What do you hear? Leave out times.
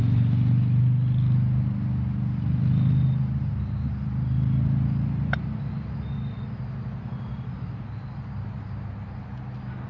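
Norfolk Southern diesel locomotives passing slowly at close range, their engines making a steady low drone.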